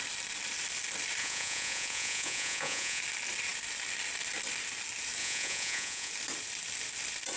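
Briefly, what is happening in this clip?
Onion, carrots, peas and green beans sizzling in hot oil in a kadai, stirred with a metal slotted spatula that clicks and scrapes against the pan.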